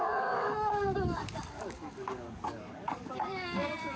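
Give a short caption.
Voices speaking and calling out in short bursts, with a few sharp clicks among them, over steady background noise.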